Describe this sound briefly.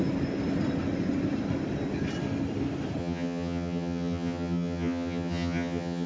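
Freight train of tank wagons and flat wagons rolling past at trackside: a steady rumble of wheels on rail with scattered clicks and knocks as the wheels cross rail joints.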